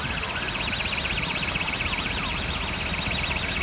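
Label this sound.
siren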